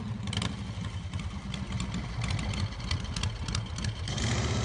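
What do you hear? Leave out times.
Harley-Davidson Shovelhead V-twin motorcycle engines running, across clips joined by abrupt cuts.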